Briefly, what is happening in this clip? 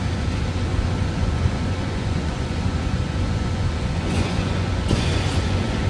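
Steady hum of an ice rink's machinery and air handling.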